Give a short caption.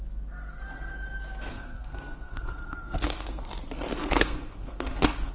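Crunching bites and chewing of candied strawberries (tanghulu), the hard sugar glaze cracking in quick, sharp crackles.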